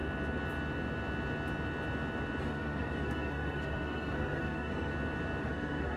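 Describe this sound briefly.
Airbus A321-200 cabin during the climb, with its CFM56-5B turbofan engines running at climb power. A steady, loud drone with several steady high tones on top, unchanging throughout.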